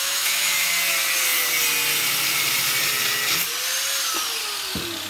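Electric angle grinder running and cutting into the crimped metal end fitting of a BBQ gas hose, with a harsh grinding hiss over its motor whine for about three seconds and a second short cut after it. Near the end the grinder is switched off and its whine falls as it winds down.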